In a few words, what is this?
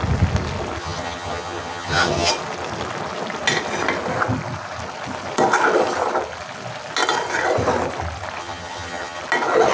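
stirring food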